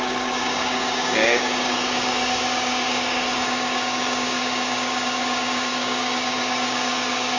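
Blanchard 16-inch rotary surface grinder running: a steady motor and spindle hum with a strong low tone and several fainter tones over a hiss. A short higher-pitched sound cuts in briefly about a second in.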